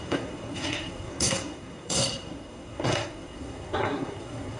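Small metal tools and parts clinking and knocking as they are handled on a workbench: about six separate sharp clinks, some ringing briefly, the loudest a little over a second and about two seconds in.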